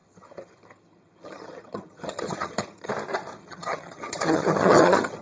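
Irregular rustling and crinkling handling noise that grows to its loudest about four and a half seconds in, after a second and a half of near silence.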